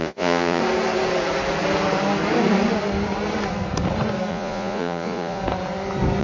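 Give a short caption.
Quadcopter's electric motors and propellers running in flight, a buzzing set of tones that waver up and down as the motor speeds change.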